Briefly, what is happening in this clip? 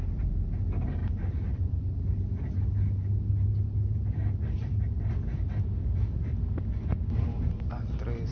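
Steady low rumble of a coach's engine and road noise, heard from inside the cabin while the bus drives.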